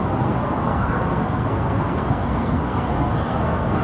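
Steady roar of road traffic from a nearby motorway, an even noise with no distinct events.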